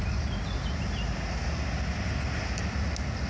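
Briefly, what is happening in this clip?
Steady low rumble of a large river cruise ship's engines passing.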